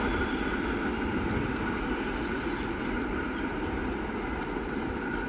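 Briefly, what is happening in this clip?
Freight train of loaded wagons rolling away along the track, a steady rumble that slowly fades, with a steady high whine over it.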